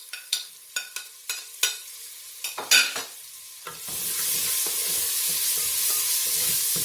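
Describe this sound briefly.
Chopped onion scraped off a plate into hot oil in an aluminium pressure-cooker pan, with many sharp clicks of the spoon and a wooden spatula against the metal.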